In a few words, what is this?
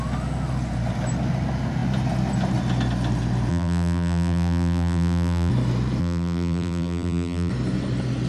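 diesel engine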